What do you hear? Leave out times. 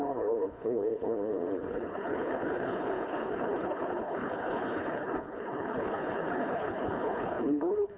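Old, muffled recording of devotional singing: a single voice with a wavering pitch.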